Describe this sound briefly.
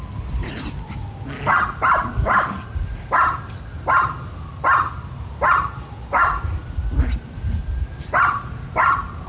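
Small dogs play-wrestling and barking in quick runs of short, high yaps, with pauses between the runs. A far-off siren wails slowly up and down underneath.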